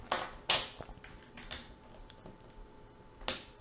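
A few soft clicks and brief rustles of a USB Type-C stick being handled and pushed into a Chromebook's port, most of them in the first second and one more near the end.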